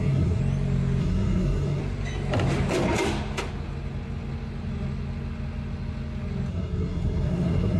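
Tracked forwarder's diesel engine running steadily as its hydraulic crane works. A cluster of sharp knocks about two and a half seconds in as the grapple sets a log onto the load. The engine then eases off and builds again near the end.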